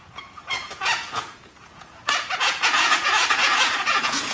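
Marker tip squeaking and scratching across an inflated latex balloon while drawing: a few short squeaks in the first second or so, then steady scratchy squeaking from about two seconds in.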